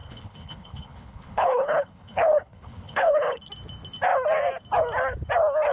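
Hunting beagles baying in short repeated calls while running a rabbit's trail through brush. The calls start about a second in and come closer together toward the end.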